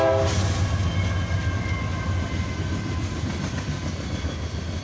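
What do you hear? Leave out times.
BNSF freight locomotive's air horn sounding the grade-crossing signal, long, long, short, long, as it approaches.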